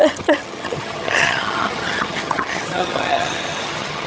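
A woman's brief laugh, then the quiet room tone of an indoor tennis hall with a few faint taps.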